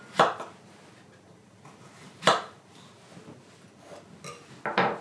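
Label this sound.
cutting board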